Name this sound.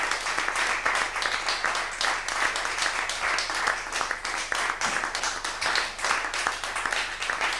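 audience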